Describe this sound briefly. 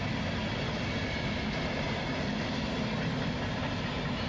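Empty coal cars of a freight train rolling past: a loud, steady rumble of steel wheels on the rails.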